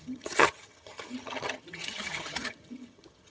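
Yellow padded paper mailer crinkling and rustling as it is opened and handled, with two loud crinkles, one at the start and one about half a second in, then softer rustling that dies away near the end.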